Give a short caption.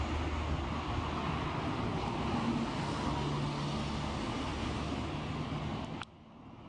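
Road traffic on a city street, with cars and vans passing close by. Under it, a Hankai Tramway Mo 501-class streetcar approaches along the street track.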